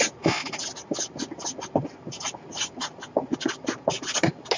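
Marker pen scratching across a cardboard box lid in quick, irregular strokes as a name is written; faint.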